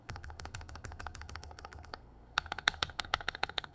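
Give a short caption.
Typing sound test on a mechanical keyboard with an aluminium case, Krytox 205g0-lubed Akko Starfish linear switches and thick PBT keycaps: fast continuous keystrokes. The clacks are clean, with no spring ping.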